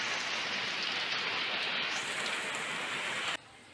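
Heavy rain falling steadily onto a flooded rooftop, splashing into the standing water. It cuts off abruptly near the end.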